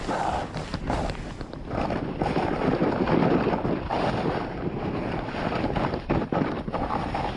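Snowboard sliding and carving down snow, the board's edge scraping and hissing, with wind buffeting the microphone. The rush is loudest about three to four seconds in, with a few short scrapes or knocks.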